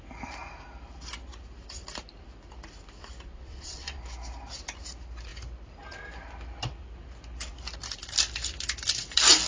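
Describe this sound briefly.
Foil wrapper of a Yu-Gi-Oh Maximum Gold: El Dorado booster pack crinkling and tearing by hand, in two crackly spells.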